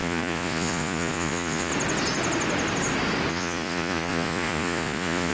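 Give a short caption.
Outdoor natural ambience.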